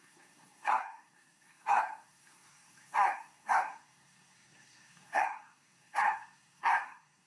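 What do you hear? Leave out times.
Yorkshire terrier barking repeatedly: about fifteen short barks in quick runs of two or three.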